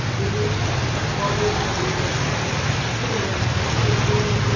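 Steady rain falling on a wet asphalt street, with a low motor hum underneath that gets louder near the end as a motorbike approaches.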